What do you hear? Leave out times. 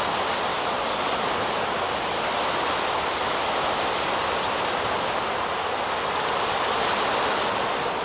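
Surf breaking steadily on the beach, swelling louder a few times.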